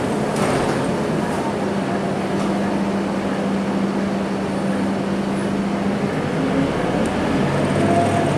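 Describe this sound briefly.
Scania K230UB bus's five-cylinder diesel engine running, heard from inside the passenger cabin over road noise.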